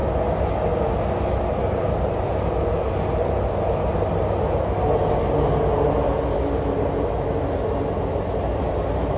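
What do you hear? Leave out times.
MTR C-Train electric multiple unit running, heard inside the carriage: a steady rumble with a whine that slowly drifts up and down in pitch.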